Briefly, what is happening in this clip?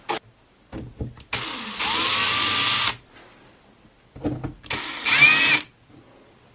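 Cordless drill boring mounting holes in a wall through a paper template.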